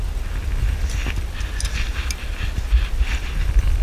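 A rock climber's hands and shoes scuffing and tapping on limestone as they move from hold to hold, with a few sharp ticks in the middle and a steady low rumble underneath.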